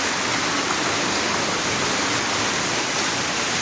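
Mountain spring water cascading over boulders and smooth rock slabs in small falls: a steady rush of water.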